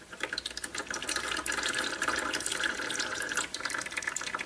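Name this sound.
draining oil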